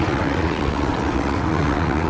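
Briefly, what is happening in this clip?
A tram running on its rails, a steady rumbling rail noise with some wheel clatter.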